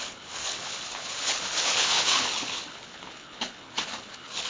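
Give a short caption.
Thin plastic shopping bag crinkling and rustling in irregular bursts as a cat caught in it moves about and tugs at it.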